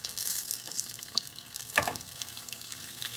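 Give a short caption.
Whole Waigeo sea perch pan-frying in hot oil.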